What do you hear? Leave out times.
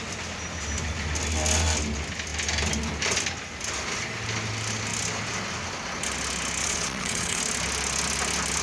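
Bus engine running and road noise heard from inside the moving bus's cabin, the low engine note swelling and easing as it drives.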